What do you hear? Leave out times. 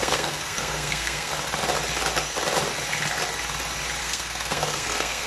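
Small electric kitchen appliance running steadily, whipping salted yogurt cream as it thickens into a spreadable cream.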